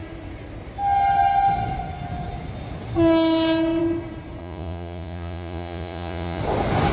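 Indian Railways locomotive horn on the Puducherry Express sounding three blasts of about a second each, the middle one at a higher pitch, as the train nears the station without stopping. Near the end the rush and rumble of the train running through the platform at speed builds up loud.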